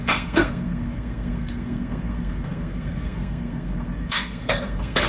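Sharp metal clinks of an Allen key against chainring bolts and the crank spider as the bolts are worked loose or in: about half a dozen separate clicks, the loudest about four seconds in, over a steady low hum.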